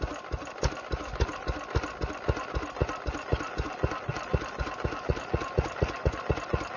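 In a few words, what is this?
stationary engine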